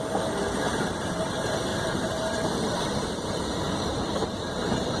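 Steady running noise of a moving vehicle, with a faint thin tone in the first half.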